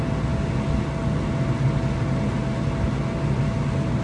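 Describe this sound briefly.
Steady mechanical hum of an ice bath's chiller unit running.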